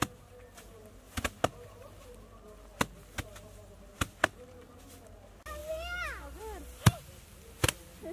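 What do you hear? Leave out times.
Bundles of harvested rice straw being beaten down onto the threshing ground by several people to knock the grain loose.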